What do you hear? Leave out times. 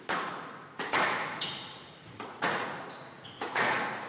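A squash rally.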